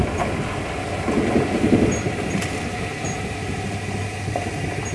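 Chevrolet Silverado pickup rolling slowly over a rutted, potholed dirt road, heard from inside the cab: a steady low engine hum under the bumps of the tyres and a few light clinks and rattles from the truck.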